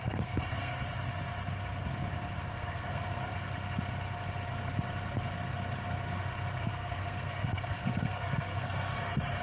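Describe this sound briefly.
Massey Ferguson 4708 tractor's diesel engine running steadily while pulling a precision seed drill, growing louder as it approaches.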